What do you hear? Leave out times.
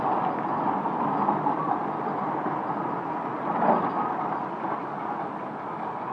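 Steam showman's road locomotive driving past on a wet street: a steady rumble and hiss of it running.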